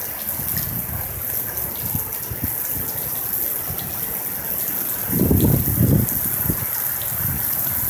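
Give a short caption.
Steady heavy rain hissing down.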